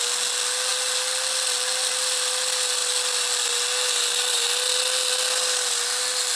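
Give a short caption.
Small electric motor spinning the propeller of a cardboard model biplane.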